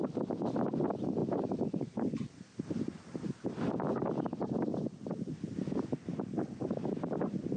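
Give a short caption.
Wind buffeting the camera microphone in gusts, coming and going in waves.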